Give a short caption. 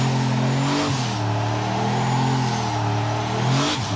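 Single-turbocharged Pontiac Trans Am engine revving hard through a burnout, its pitch swinging up and down over and over as the rear tyres spin.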